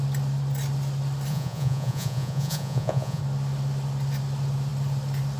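Kitchen knife paring the skin off a chayote held in the hand: a few faint, irregular scrapes and ticks over a steady low hum.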